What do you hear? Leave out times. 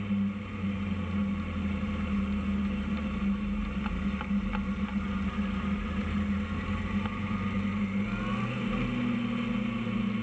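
Motorcycle engine running at low revs, heard from on the bike itself as it rolls slowly along.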